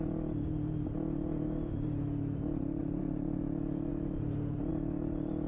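Kawasaki Ninja 250 FI's parallel-twin engine running at a steady cruise, its note shifting slightly in pitch, over a wide hiss of wind and road noise.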